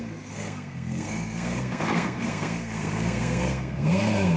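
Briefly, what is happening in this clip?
Lifted Toyota pickup's engine revving hard in repeated surges under load as it climbs a slick mud bank, the pitch rising and falling.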